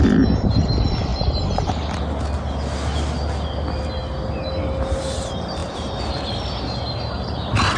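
Outdoor ambience: a steady low wind rumble on the microphone with faint bird chirps, and a short louder noise near the end.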